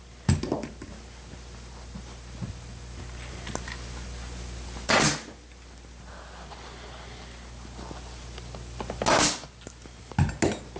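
Pneumatic upholstery staple gun firing staples into a wooden chair frame: three loud sharp shots several seconds apart, with a few lighter knocks in between.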